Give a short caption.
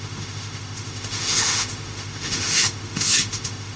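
Polystyrene foam packing sheets rubbing and scraping against the inside of a cardboard box as they are pulled out, in a series of short scrapes.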